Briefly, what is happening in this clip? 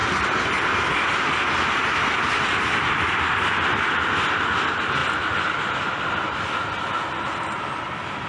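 Freight train of tank cars rolling past, steel wheels running over the rails with a steady rush of wheel noise and faint clicks at the rail joints.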